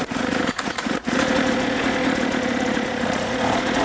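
Ryobi Jet Fan gas leaf blower's engine stutters a few times in the first second and a half, then runs steadily.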